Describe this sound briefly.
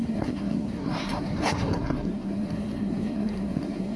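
Loose sand rustling and scraping as a viper shimmies its coiled body down into it to bury itself. The rustling comes in a few short scratchy bursts, with a couple of sharp clicks, over a steady low hum.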